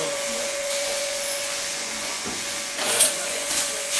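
A steady whirring motor with an even hiss and a constant hum, which breaks off briefly about halfway through and then runs on.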